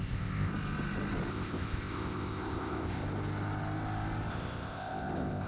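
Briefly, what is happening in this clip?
Yamaha R15's 155 cc single-cylinder engine running while the motorcycle is ridden at road speed, with steady wind noise on a helmet- or bike-mounted camera microphone.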